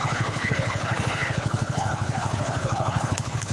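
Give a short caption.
An engine idles steadily close by, a low, even, fast-pulsing drone, while several people's voices call out over it.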